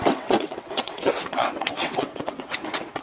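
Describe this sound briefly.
Close-miked mouth sounds of a person eating: wet chewing and lip-smacking, a quick irregular run of clicks and smacks.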